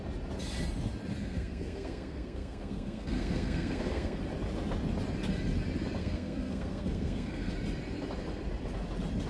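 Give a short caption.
Freight cars of a long train rolling past at track side: a steady rumble of steel wheels on rail.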